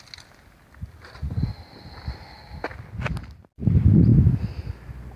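Irregular low rumbling bursts of noise on a handheld camera's microphone outdoors, loudest for about a second just after a brief dropout near the middle.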